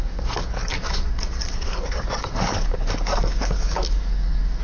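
A small cardboard box being handled and opened by hand: scattered scrapes, rustles and clicks, over a steady low electrical hum.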